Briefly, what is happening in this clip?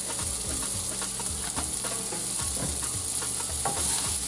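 Bell pepper, onion and breaded nuggets sizzling in oil in a nonstick frying pan, stirred and scraped with a wooden spatula, with irregular knocks of the spatula against the pan.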